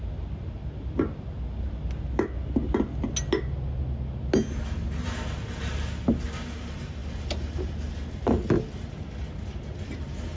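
Steel spanners clinking and knocking against hydraulic hose fittings as a cap is tightened onto a cut hose to deadhead the pump line for a pressure test. There are about ten sharp, irregular clinks over a steady low rumble.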